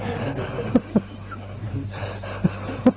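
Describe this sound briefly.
A steady low electrical hum under the room sound.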